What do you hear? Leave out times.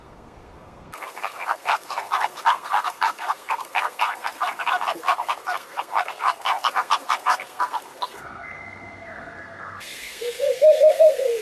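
Bird calls following one another with abrupt cuts between them. First a fast rattling chatter.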